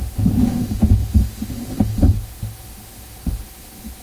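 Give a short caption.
Low rumbling and thudding of handling noise on a handheld camera's microphone as the camera is moved.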